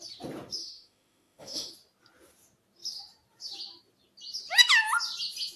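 Indian ringneck parakeet giving a string of short, scratchy chirps, then a louder rising whistled call about five seconds in.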